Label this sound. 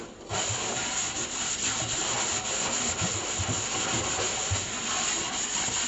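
sink scrubbing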